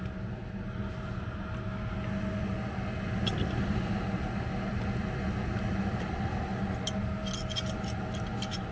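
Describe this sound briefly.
Lennox gas furnace running with its newly replaced gas valve: a steady hum with a faint held tone.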